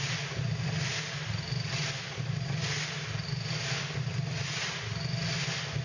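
Ingersoll-Sergeant steam-driven air compressor running steadily, a low mechanical hum broken by a rhythmic hissing puff about once a second.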